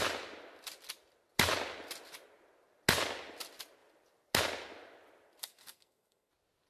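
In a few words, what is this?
shotgun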